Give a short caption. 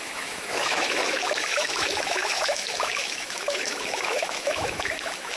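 River water sloshing and lapping around someone wading, with small irregular drips and trickles from a wet cast net being gathered.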